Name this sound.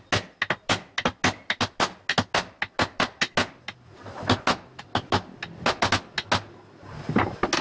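power drill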